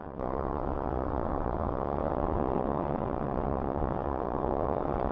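Surf waves rushing and sloshing around a wading angler, a loud steady wash of water. It is muffled through a waterproof camera housing that has no external mic.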